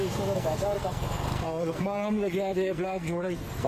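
A man talking, his words unclear, over steady noise from a busy street with passing traffic.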